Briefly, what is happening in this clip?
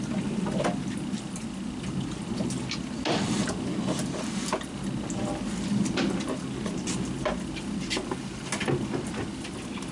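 Young raccoons feeding on cookies on a wet wooden deck: scattered small taps and clicks from their feeding and moving about.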